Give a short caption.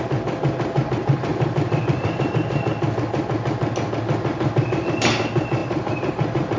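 CNY E960 embroidery machine stitching a design on its own, the needle running in a fast, steady rhythm as the hoop carriage moves the fabric.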